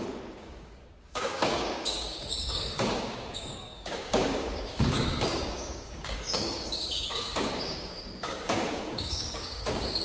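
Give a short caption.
Squash doubles rally.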